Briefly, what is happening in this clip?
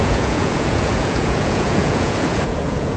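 Rushing water of a small mountain river, a steady hiss.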